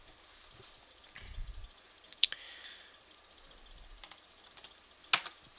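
A few sparse, sharp clicks at a computer, the loudest about two and a half seconds in and another near five and a half seconds, with fainter ones between them.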